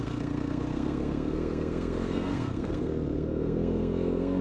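Yamaha YZ250F motocross bike's 250 cc four-stroke single-cylinder engine pulling hard under throttle. The engine note climbs, drops sharply a little over halfway through, then climbs again and drops once more near the end.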